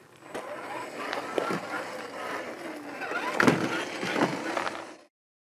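A 1/8-scale Traction Hobby KM5 G550 RC crawler driving over forest dirt and roots: its electric motor whine rises and falls in pitch with the throttle, over tyre and gravel crunching and scattered clicks. It gets louder about three and a half seconds in, then cuts off suddenly just after five seconds.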